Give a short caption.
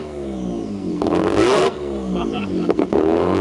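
Peripheral-ported Mazda 13B rotary engine being blipped a dozen or so times, each time rising sharply to a loud blast and falling back toward idle. Its exhaust is firing through a traffic cone held over the tailpipe as a makeshift megaphone.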